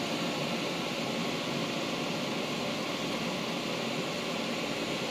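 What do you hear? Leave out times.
A steady, even rushing hiss that holds at one level throughout, with no breaks.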